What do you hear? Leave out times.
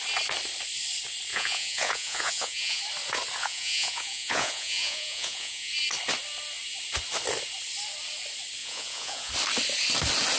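Outdoor background.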